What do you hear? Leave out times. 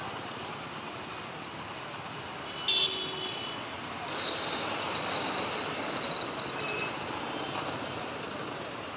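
Street traffic noise with vehicle horns.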